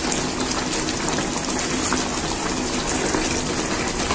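Tamarind gravy simmering in a kadai over a gas flame: faint, steady fine bubbling and crackle as the thickened, oil-separated gravy cooks.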